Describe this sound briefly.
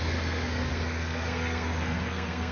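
Engine of a road-rail maintenance vehicle running steadily with a low hum as it travels away along the track, slowly growing quieter.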